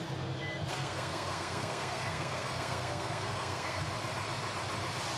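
Starter motor cranking the 2014 Nissan Rogue's 2.5-litre four-cylinder engine, steady and without catching. It starts about a third of half a second in. The car has a no-start condition, and the fuel pump is the suspect.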